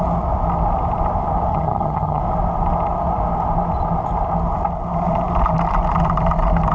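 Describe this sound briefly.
Steady drone of a car driving along a paved road, engine and tyre noise running evenly.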